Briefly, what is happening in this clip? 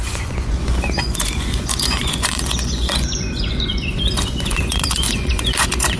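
Birds chirping in the background, with scattered light clicks and taps of a knife against a stainless steel plate as herb butter is sliced and handled.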